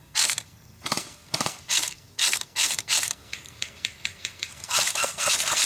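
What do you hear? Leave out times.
Airsoft rifles firing.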